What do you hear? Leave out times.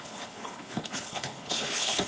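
Cardboard shipping carton being opened by hand.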